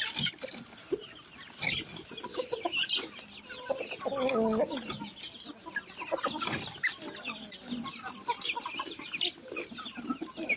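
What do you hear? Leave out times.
A flock of free-range village chickens clucking and calling while they feed, with many short overlapping calls.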